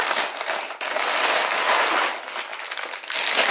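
Black plastic postal mailer crinkling as it is opened by hand, with a clear plastic bag of contents slid out of it: an uneven run of plastic rustling and crackling.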